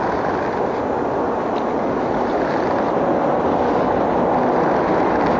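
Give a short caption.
Strong river current washing against the bank.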